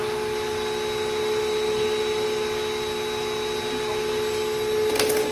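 Vacuum-assisted hair clipper running: the suction hose and clipper give a loud, steady drone while the clipper trims around the ear and neckline, drawing the cut hair away. A short scratchy burst comes about five seconds in.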